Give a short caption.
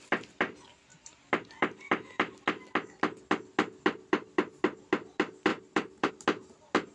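A mallet tapping a large floor tile down into its wet mortar bed, bedding it level.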